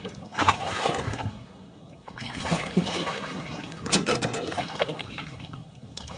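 Water splashing and sloshing as a hooked redfish thrashes at the surface beside a boat's hull and is grabbed by hand. The splashes come irregularly, with a few sharper slaps about three and four seconds in.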